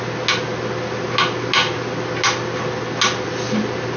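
Rotary band-selector switch on a Knight KG-650 RF signal generator clicking through its detents as it is turned, six sharp clicks at uneven spacing over a steady low hum.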